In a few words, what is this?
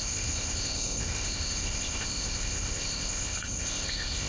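cricket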